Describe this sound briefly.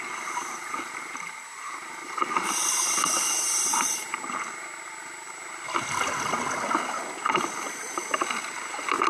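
Scuba diver breathing underwater through a regulator: a few hissing breaths with bubbling exhalations.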